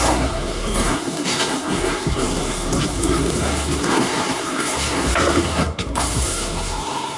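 Kitchen faucet running steadily into the sink as plant roots are rinsed under the stream, with a few light knocks.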